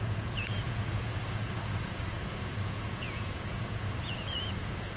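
Small birds give short, high, wavering chirps about four or five times, over a steady low hum.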